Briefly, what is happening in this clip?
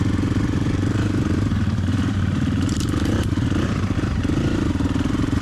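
KTM EXC-F 350's single-cylinder four-stroke engine, fitted with an FMF exhaust tip, running steadily while the bike is ridden off-road.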